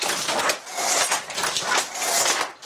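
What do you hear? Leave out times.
A 150-year-old handloom being worked by hand.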